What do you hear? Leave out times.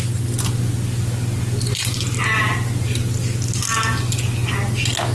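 Shell being peeled off a hard-boiled egg by hand: soft crackling and squishing.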